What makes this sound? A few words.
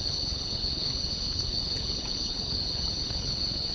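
insects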